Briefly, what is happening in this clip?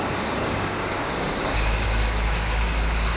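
Heavy military diesel trucks running and driving off a ship's ramp onto a quay.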